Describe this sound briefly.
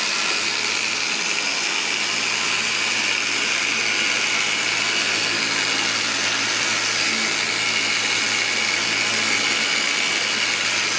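Small handheld orbital sander-polisher switched on and running steadily with its pad pressed against a car's plastic headlight lens, giving a steady whir and hiss of the pad working the lens surface.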